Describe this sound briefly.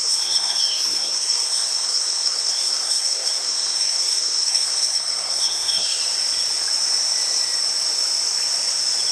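Steady high-pitched drone of an insect chorus.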